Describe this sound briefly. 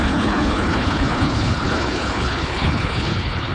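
Boeing 787-8 airliner on final approach, its GEnx-1B turbofans at approach power.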